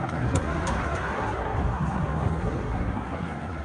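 Steady low rumble of a train moving slowly along the tracks, with no clear beat or sudden sounds.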